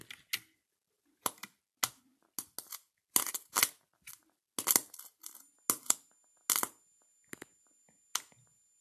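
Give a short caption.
Irregular sharp crackles and snaps as alligator clips carrying 30 volts touch a pencil's graphite rod, sparking where the clip meets the rod.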